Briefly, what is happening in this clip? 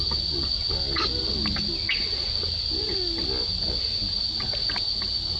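Steady high-pitched drone of insects, unbroken throughout, with a few short sharp clicks over it.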